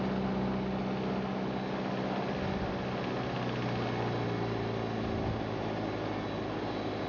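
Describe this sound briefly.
Mooney M20J's fuel-injected Lycoming four-cylinder engine and propeller running after a hot start, heard from inside the cockpit.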